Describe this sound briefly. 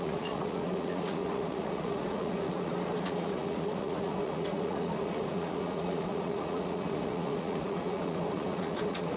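Steady cabin hum inside an Airbus A319 as it taxis, with the engines at low power: a low drone with a higher steady tone above it. A few light clicks sound over it.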